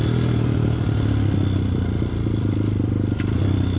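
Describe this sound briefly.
Welsh Pit Bike 160's single-cylinder four-stroke engine, breathing through a bigger 28 mm carburettor, running under load while ridden on a dirt trail.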